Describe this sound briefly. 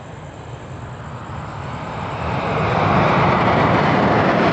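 Four jet engines of an Airbus A340-300 airliner rolling along the runway just after landing.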